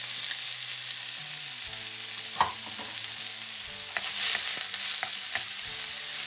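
Finely chopped ginger and garlic sizzling steadily in hot refined oil in a pan, stirred with a wooden spatula, with a few sharp clicks along the way. The sizzle eases slightly near the end.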